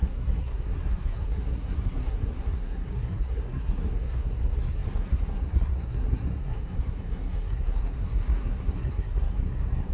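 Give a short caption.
Steady low rumble of a large container ship passing close by, with wind buffeting the microphone and a faint machinery hum.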